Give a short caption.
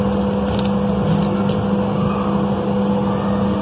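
Steady electrical or machine hum, with a few faint light clicks scattered through it.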